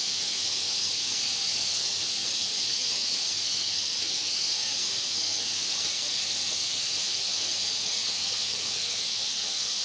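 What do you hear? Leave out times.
Mini dal mill machine running steadily, with pulses passing through it and over its screen: an even, loud, high hissing rush.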